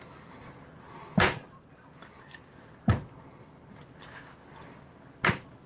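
Three sharp slaps, roughly two seconds apart, of hands striking a kitchen countertop, with a fainter tap just before the first.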